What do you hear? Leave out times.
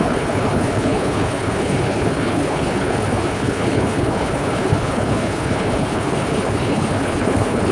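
Steady roar of aircraft jet engines running on the apron, with a faint high whine held throughout.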